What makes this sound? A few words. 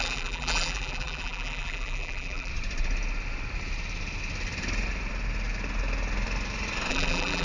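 boat motor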